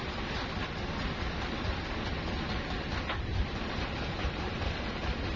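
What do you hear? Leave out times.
Large vertical band sawmill running: a steady dense whir of its motor and blade.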